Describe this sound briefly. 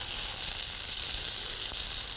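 Thin potato slices sizzling in butter and fat in a frying pan as they are laid in a ring for pommes Anna.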